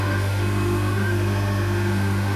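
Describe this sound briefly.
Small boat's outboard motor running steadily at cruising speed, a constant low hum.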